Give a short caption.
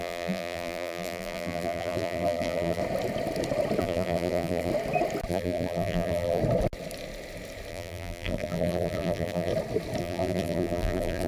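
Muffled underwater rushing and gurgling heard through a dive camera's housing, the sound of the diver's surroundings and bubbles.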